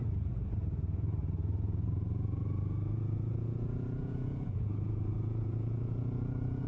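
Motorcycle engine accelerating, its note climbing steadily. About five seconds in the pitch drops at an upshift, then climbs again.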